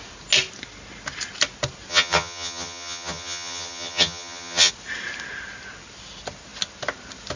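Scattered light clicks and taps of rubber stamps and other craft supplies being handled on a table, with two sharper clicks about half a second in and about four and a half seconds in.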